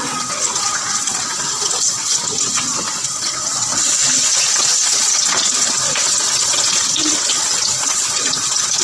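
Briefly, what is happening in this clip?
Mutton keema vadas deep-frying in hot oil: a steady sizzle with fine crackling pops.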